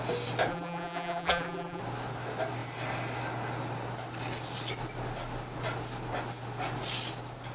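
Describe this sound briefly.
Felt-tip markers scratching across paper, with scattered taps and clicks of pen handling, over a steady low hum.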